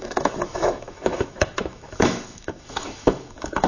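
Hard plastic parts being handled and pressed together: the auxiliary LED light housing fitted into its slot in a snowmobile's hood panel, with scattered clicks and taps and one sharp knock about two seconds in.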